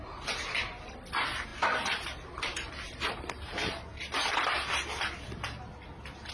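Irregular knocks, clicks and clatter inside a fire-gutted house, with the strongest bursts about two and nearly four and a half seconds in.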